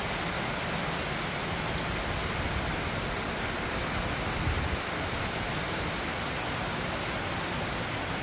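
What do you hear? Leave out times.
Steady rushing of a waterfall and the creek running through the tunnel.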